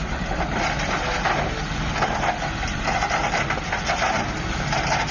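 Dump truck's engine running steadily, with the tipper body raised and its load of soil and rocks pouring off the back.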